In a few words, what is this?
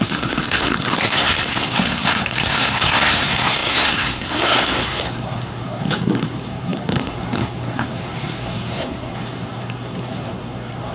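shrink wrap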